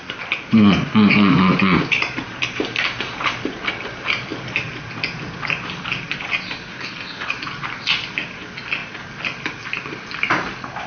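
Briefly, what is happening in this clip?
Eating sounds from a deep-fried corn dog: scattered crunchy bites and chewing, with light clicks and clinks of tableware as the battered corn dog on its wooden skewer is dipped into a small glass bowl of sauce.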